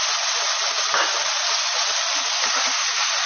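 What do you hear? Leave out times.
Raw boneless chicken pieces sizzling in hot oil in a nonstick frying pan as they go in and are stirred with a wooden spatula: a steady high hiss with a few faint scrapes.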